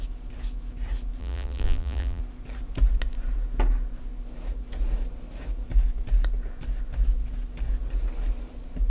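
Large damp paintbrush brushing and dabbing over a thin paper-napkin layer on paper, an irregular run of soft scratchy bristle strokes with one sharper tick about three and a half seconds in, over a steady low hum.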